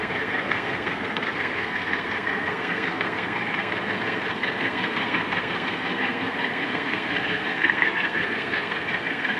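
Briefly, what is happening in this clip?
Diesel freight locomotive working under power as it pulls a train of tank cars past.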